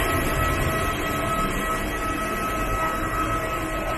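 Steady machinery drone with a high whine held at several steady pitches, from a parked airliner and its jet bridge at the aircraft door. The whine fades out at the very end.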